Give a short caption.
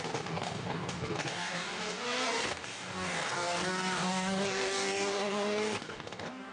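Turbocharged four-cylinder engines of WRC Rally1 cars at full throttle on a tarmac stage, pitch climbing as the revs rise.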